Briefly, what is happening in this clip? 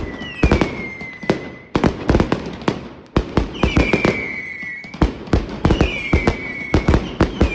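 Fireworks going off in dense volleys of sharp bangs and crackle.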